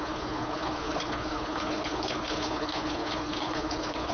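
Computer keyboard keys clicking in quick, uneven runs as a web address is typed, over a steady low hum.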